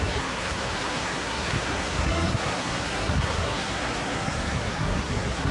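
Steady rush of a small waterfall cascading into a rock pool, with wind buffeting the microphone in low, uneven gusts.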